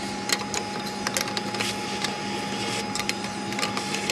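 Henry vacuum cleaner running with a steady hum, its hose nozzle sucking soot and ash out of a miniature steam locomotive's smoke box, with frequent clicks and rattles of grit going up the hose.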